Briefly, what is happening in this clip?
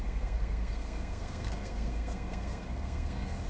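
Road and engine noise inside a moving car's cabin.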